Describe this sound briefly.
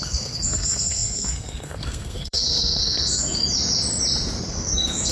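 Woodland birdsong: many short high chirping notes from small songbirds, over a steady low background noise.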